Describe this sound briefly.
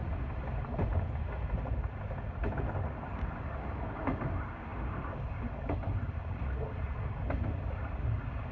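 Diesel railcar running at speed on single track, heard from inside at the front: a steady low rumble of engine and running gear, with wheels clicking over rail joints now and then.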